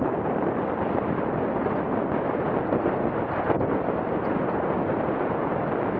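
Mountain bike rolling fast down a loose, rocky gravel trail, heard through an action camera: a steady rush of wind buffeting the microphone mixed with tyre and gravel noise and the bike rattling over stones.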